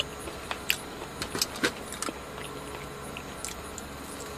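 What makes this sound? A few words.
clicks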